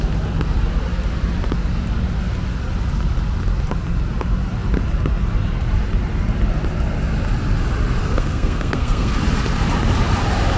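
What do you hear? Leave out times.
Street traffic on a wet road: steady low rumble, with two cars hissing past.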